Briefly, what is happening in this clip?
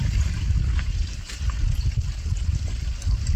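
Wind buffeting the microphone.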